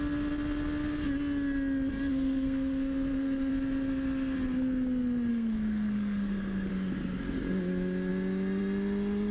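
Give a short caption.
Kawasaki ZX-6R inline-four engine under way, its note rising and falling slowly with the throttle.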